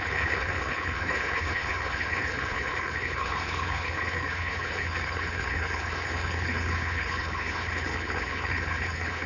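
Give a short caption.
Paramotor engine and propeller running steadily at cruise power in flight, with no change in throttle.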